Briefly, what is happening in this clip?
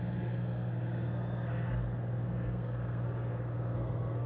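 Cessna P210R Pressurized Centurion II's turbocharged six-cylinder Continental TSIO-520 piston engine and propeller at takeoff power.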